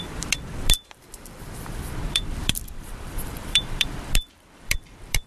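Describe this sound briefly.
Steel rock hammer striking a small stone nodule, about fifteen sharp irregular taps, many with a short high metallic ring.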